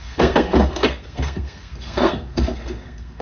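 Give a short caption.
Needle-nose pliers being set into the moulded slot of a hard plastic tool case: a series of irregular clicks and knocks of metal tool against plastic as the case is handled.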